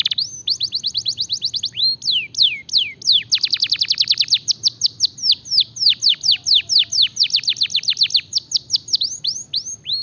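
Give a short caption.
Canary singing: a few held whistled notes and short phrases.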